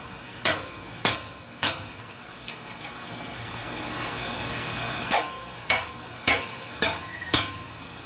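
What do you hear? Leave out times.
Hammer blows on the metal of a car's front brake assembly.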